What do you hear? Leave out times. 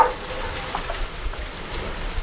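Steady rushing outdoor noise with a low rumble, the kind of open-air ambience a handheld camera picks up on a seaside terrace.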